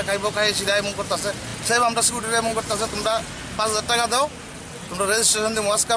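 A man speaking, with a short pause a little after the middle.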